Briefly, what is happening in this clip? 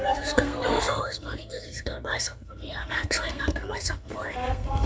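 A child whispering, with some quiet speech.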